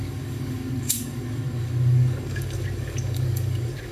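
Water bubbling in a mason-jar bong as smoke is drawn through it: a steady low gurgle. A single sharp click comes about a second in.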